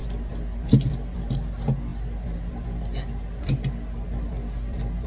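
Clicks and light knocks from handling a UBeesize flexible octopus tripod's phone clamp and ball head, the sharpest about a second in, over a steady low hum.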